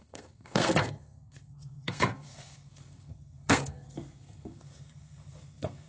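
A phone being handled and set down, then a few separate knocks and thumps, the loudest about three and a half seconds in, over a steady low hum.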